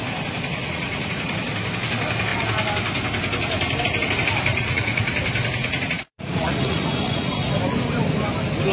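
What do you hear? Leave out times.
Street traffic, cars and motorcycles passing, mixed with the indistinct voices of a gathered crowd.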